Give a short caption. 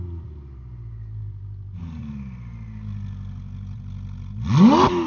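Ferrari 488 Pista's twin-turbo V8 idling at a standstill and revved in quick blips that rise sharply and fall back.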